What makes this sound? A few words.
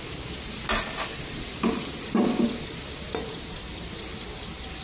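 ladle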